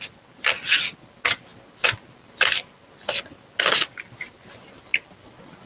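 Antique Anatomy tarot deck being shuffled by hand: faint, soft swishes of cards sliding against each other, about one every half second.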